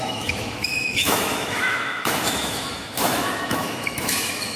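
Doubles badminton rally: rackets striking the shuttlecock about once a second, with short squeaks of shoes on the court floor, echoing in a sports hall.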